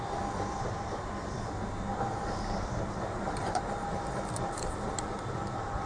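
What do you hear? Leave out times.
Plastic garden-railway track sections and a loose metal rail clicking and knocking against a wooden board as they are handled.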